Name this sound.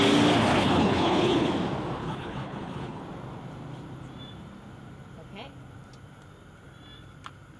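vehicle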